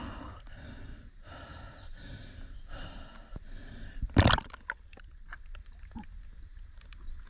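A spearfisher breathing hard through a snorkel at the surface, short rasping breaths in quick succession. About four and a half seconds in there is one loud rush as he goes under, then faint scattered clicks underwater.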